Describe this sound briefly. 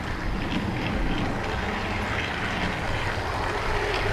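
Model railway train running along the track and passing close by, its running noise growing louder as it nears.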